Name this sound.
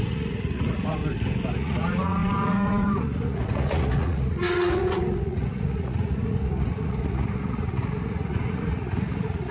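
cow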